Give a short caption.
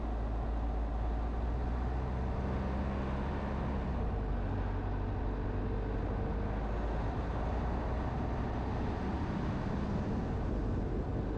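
Car driving along a street: engine running with tyre and road noise.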